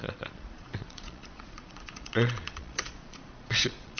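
Typing on a computer keyboard: an irregular run of key clicks as a search query is typed, with a brief sound of voice about halfway through.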